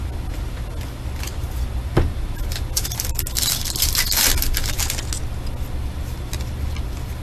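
Football trading cards being handled and slid past one another by hand, with a papery swishing between about three and five seconds in. A single light knock comes about two seconds in, over a steady low hum.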